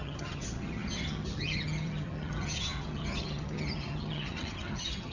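Many caged birds chirping and squawking, short high calls about once a second, with a low steady hum underneath through the middle.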